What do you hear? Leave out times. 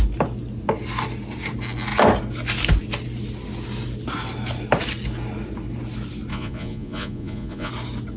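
Scattered plastic-and-metal clicks and knocks from a Kat Sense XXL rat trap handled and set with gloved hands, its spring bar lifted and latched into the set position.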